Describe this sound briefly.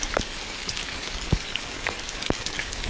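Steady rain falling on wet ground and concrete.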